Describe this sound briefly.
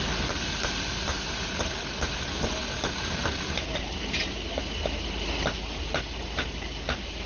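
Hand hammer striking red-hot steel on an anvil.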